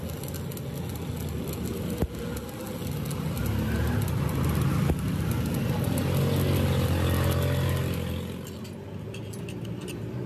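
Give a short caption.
Arc welding on a broken crankshaft journal: a dense crackling hiss over a steady low hum.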